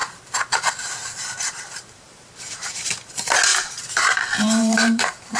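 Thin wooden kit pieces clicking and knocking against each other as they are handled and pushed into their slots, with light wood-on-wood scraping between the knocks.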